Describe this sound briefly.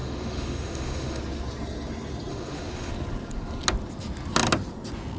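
Steady low wind-and-water noise.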